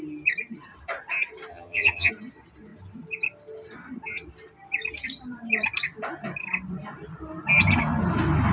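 A caged lorikeet (nuri) gives a scattered string of short, shrill chirps and squawks. A steady rushing rumble starts suddenly near the end and is the loudest sound.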